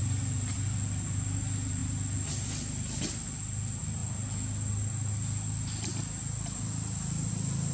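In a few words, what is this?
motor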